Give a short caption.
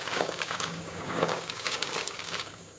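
Homemade gym chalk blocks crushed and squeezed in bare hands in loose chalk powder.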